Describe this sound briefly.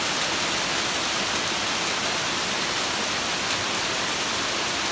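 Steady heavy rain falling on the leaves of trees and gardens, an even hiss throughout.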